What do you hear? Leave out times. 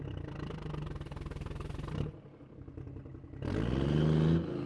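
Motor vehicle engine running steadily.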